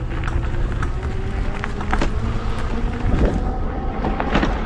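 Small vehicle engine running steadily while driving, with scattered knocks and rattles throughout.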